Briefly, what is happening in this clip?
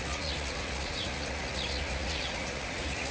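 Outdoor background ambience: a steady low rumble that swells a few times.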